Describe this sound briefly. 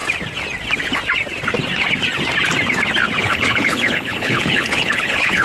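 A large flock of chickens clucking continuously, many birds calling over one another.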